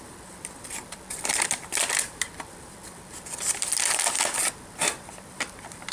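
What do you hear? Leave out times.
Paper and foil wrapping being crinkled and unfolded by hand, in about six bursts of rustling and crackling with quiet pauses between.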